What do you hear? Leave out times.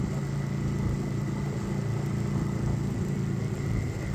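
Kawasaki Vulcan 900 Classic SE's V-twin engine running steadily at an even cruising speed, with no revving, over a steady rush of wind and road noise.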